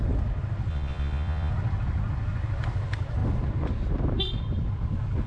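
Motorcycle running along a road with a steady low engine and wind rumble. A brief high-pitched tone sounds about four seconds in.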